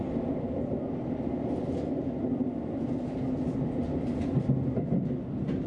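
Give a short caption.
Seibu Railway electric commuter train running, heard from inside the car: a steady rumble of wheels on rail.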